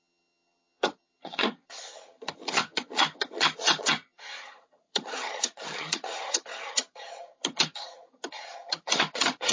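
Small magnetic balls clicking and clattering as strips of them are snapped into place on a magnet-ball model. The sound is an irregular run of sharp clicks with brief rattles between, starting about half a second in and growing denser.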